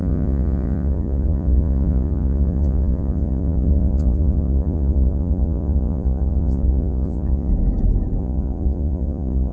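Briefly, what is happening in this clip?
Steady low rumble of road and engine noise inside a moving car's cabin.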